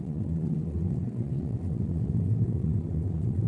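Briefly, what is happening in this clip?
Steady low rumble of an Airbus A320 cruising, heard inside the passenger cabin: engine and airflow noise with no changes.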